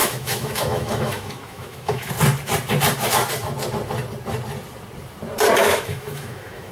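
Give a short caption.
A kitchen knife chopping a leek on a cutting board: runs of quick cuts, each ending in a sharp knock of the blade on the board, broken by pauses.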